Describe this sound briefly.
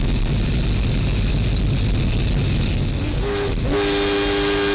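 Steady loud running noise of a train, heard from the driver's cab, with a constant high whine.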